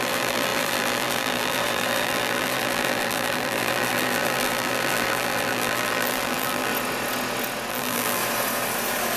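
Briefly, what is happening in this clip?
Caselli shovel-handle and rod shaping machine started up.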